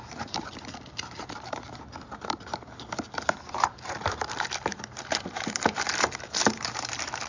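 Cardboard box of a new oxygen sensor being opened one-handed: irregular rustling, scraping and small clicks of the cardboard flaps, with a plastic bag crinkling as the sensor is slid out near the end and a sharp click just before the end.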